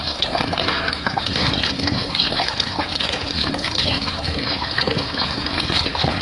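Small garden-pond fountain: a thin jet of water falling back onto the pond surface, a steady trickling splash dotted with many small droplet ticks.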